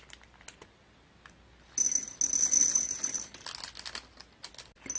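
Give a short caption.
Small plastic candy packets crinkling and being handled.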